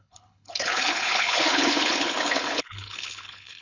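Water poured from an aluminium pot into a large aluminium cooking pot, splashing steadily for about two seconds and cutting off suddenly, followed by a quieter pouring.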